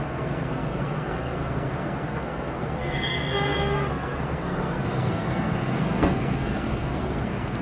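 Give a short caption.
Steady city traffic rumble.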